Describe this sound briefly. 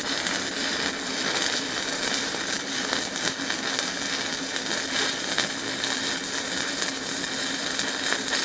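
Stick (shielded metal arc) welding with a 7018 electrode.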